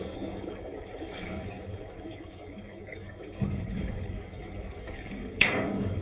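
Divers' exhaled air bubbling underwater, heard muffled through the water as low rumbling surges that start about every two to four seconds and fade. Near the end there is one sharp click.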